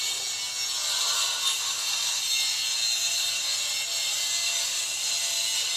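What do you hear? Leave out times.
Craftsman cordless circular saw running and cutting through plywood with a steady high whine.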